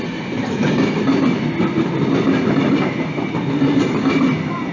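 Passenger coaches of an express train rolling past at speed, their wheels clattering over the rail joints in repeated groups of sharp knocks.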